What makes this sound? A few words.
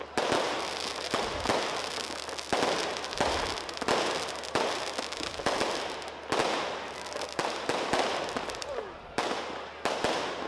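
fireworks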